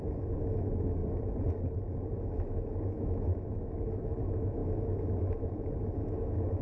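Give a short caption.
Steady rumble of wind buffeting and tyre noise picked up by a bicycle-mounted action camera while riding along a paved path.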